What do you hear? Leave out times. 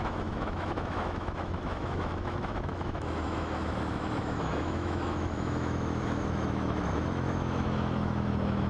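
Suzuki SV650 V-twin engine running under way, its note shifting in steps several times.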